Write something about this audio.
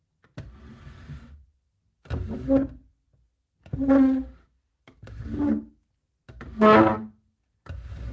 Pushing Pulling Chair Table Wooden Furniture Across Floor Squeak Pack
Chair, Concrete, Dining-Room, Domestic, Foley, Furniture, Hard, House, Kitchen, Lounge, Moving, Pulling, Push, Pushing, Slide, Squeak, Tug, Wooden, Wooden-Chair, Wooden-Table